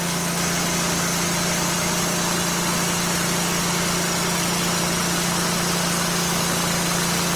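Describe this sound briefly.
TimberKing 1600 portable band sawmill running steadily under load as its band blade cuts through an oak log.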